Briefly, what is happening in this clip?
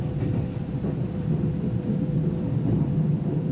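Cabin noise inside a Taiwan Railway EMU900 electric multiple unit running at speed: a steady low rumble of wheels on rail with irregular clatter over the track, under a thin steady hum.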